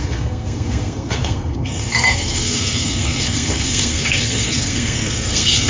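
Water running from a tap: a steady hiss that starts suddenly about two seconds in, over a low hum, with a few faint ticks.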